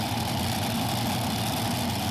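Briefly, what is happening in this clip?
Multi-engine super modified pulling tractor with several supercharged alcohol-burning V8s, running steadily at idle right after its pull.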